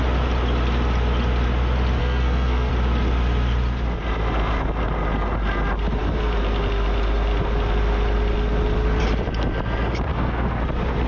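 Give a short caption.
Flat-fender Willys Jeep driving, its four-cylinder engine running steadily under a heavy low rumble of engine and road noise.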